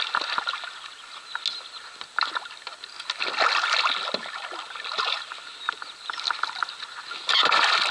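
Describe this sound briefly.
A hooked wels catfish thrashing at the surface beside an inflatable float tube as it is played and landed. The water splashes and sloshes in irregular bursts.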